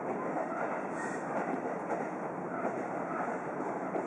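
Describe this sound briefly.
Steady running noise of a diesel train heard from inside the passenger cabin: wheels rolling on the rails at line speed, with faint clicks over the track.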